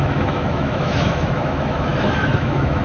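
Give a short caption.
Engine and road noise of a moving vehicle, heard from inside its cab: a steady low drone.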